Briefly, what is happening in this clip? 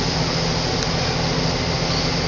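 Off-road 4x4's engine running steadily at an unchanging pitch, with a constant high hiss over it.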